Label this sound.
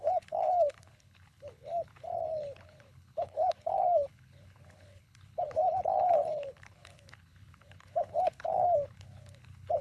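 dove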